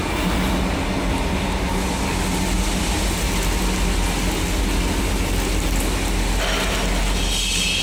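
Steady hum of an electric pump motor running, with a loud hiss joining about a second before the end.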